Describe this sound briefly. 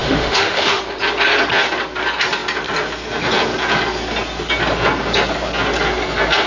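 Hitachi excavator's diesel engine running steadily as it works.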